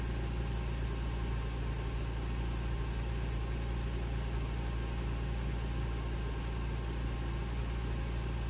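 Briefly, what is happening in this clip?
2001 Porsche 911 Carrera's flat-six engine idling steadily through its twin exhaust tips, warming up after a cold start.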